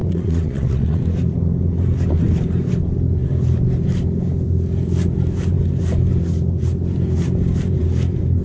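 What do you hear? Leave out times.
Jet ski engine running steadily at slow trolling speed, a low, even drone.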